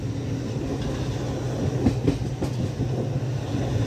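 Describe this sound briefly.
Passenger train running along the track, heard from inside a coach: a steady low rumble with frequent short knocks from the wheels on the rails.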